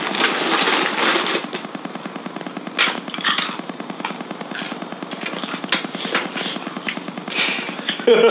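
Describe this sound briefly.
Scattered rustling and light clicks.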